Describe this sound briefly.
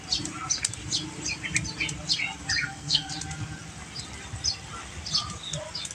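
Small birds chirping, many short high chirps one after another.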